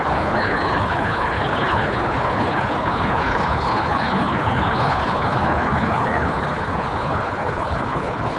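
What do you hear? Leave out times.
Birds chirping and calling, many short high notes scattered throughout, over a steady background hiss of outdoor ambience.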